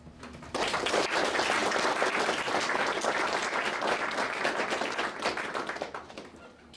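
Audience applauding. The clapping starts suddenly about half a second in, holds steady, then thins out and dies away near the end.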